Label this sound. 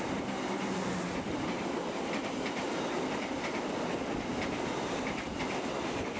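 passing train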